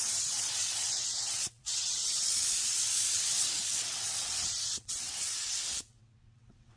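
Compressed-air gravity-feed paint spray gun hissing as it sprays epoxy primer onto an engine block. It goes in three passes with two short breaks where the trigger is let off, and stops about five and a half seconds in.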